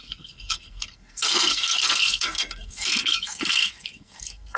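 Deep-fried, batter-coated masala peanuts rattling against each other and the wire mesh of a metal frying strainer as it is shaken and tossed to coat them with chilli powder. A few light ticks come first, then a dense rattle in two surges from about one and a half seconds in, ending with a single click.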